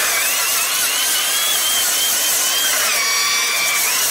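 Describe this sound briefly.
Electric core drill boring a 125 mm hole through a red-brick wall, with a vacuum cleaner nozzle held at the bit to suck up the dust.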